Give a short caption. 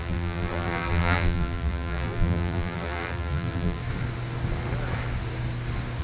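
MSH Mini Protos electric RC helicopter flying at a distance: a faint rotor and motor whine that wavers up and down in pitch as it manoeuvres, over a steady low rumble of wind on the microphone.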